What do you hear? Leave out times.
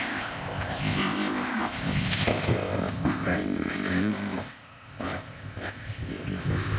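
Enduro motorcycle engines racing past on a dirt trail, revving up and dropping back again and again as the bikes accelerate and shift.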